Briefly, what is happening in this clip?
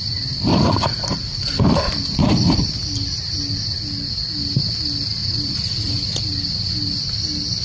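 A steady, high-pitched insect chorus chirring throughout.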